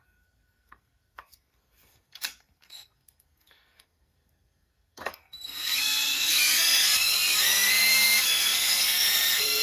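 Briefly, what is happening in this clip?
DeWalt cordless drill-driver with a Phillips bit running screws in a ceiling fan's metal motor housing.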